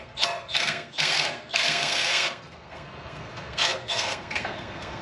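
Milwaukee cordless ratchet whirring in short on-and-off bursts as it runs bolts out: a few quick blips, then two longer runs a second or two in, then three more quick blips near the end.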